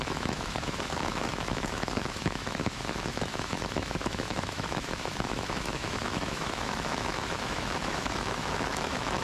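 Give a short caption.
Heavy rain falling on an umbrella held overhead, a dense, steady hiss of countless drops.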